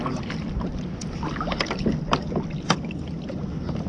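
Wind noise on the microphone and water sounds around a fishing kayak, with scattered light clicks and knocks, two of them sharper near the middle.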